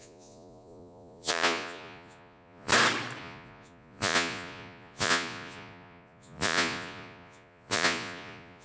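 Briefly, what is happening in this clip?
A few metallic clicks as the Smith & Wesson Model 19 revolver's cylinder is loaded and closed.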